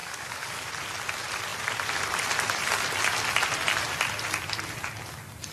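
A congregation applauding, the clapping swelling to a peak about midway and dying away near the end.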